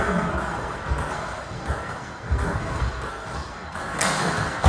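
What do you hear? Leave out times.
Table tennis rally.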